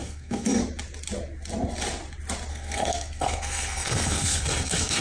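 Cardboard box being handled and opened by hand: scattered rustles and light taps on cardboard, then a louder burst of rustling near the end.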